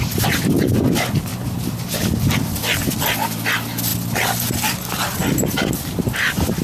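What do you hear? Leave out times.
A Boxer and a cattle dog mix playing rough, with short, irregular dog vocalizations and quick scuffling steps in sand.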